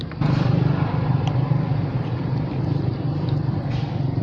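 Small motorbike engine idling with a steady low hum. It comes in suddenly about half a second in.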